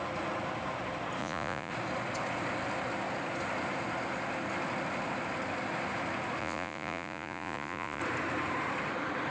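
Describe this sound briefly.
Asphalt hot-mix plant machinery running steadily: the feeder belts, conveyors, vibrating screen and their electric drives make a continuous mechanical noise with a faint steady hum.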